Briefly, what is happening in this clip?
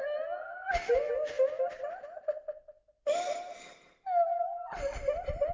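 A little girl's voice crying and weeping: high, wavering sobbing wails in repeated bursts. Sharp gasping breaths come in between the sobs, with short pauses.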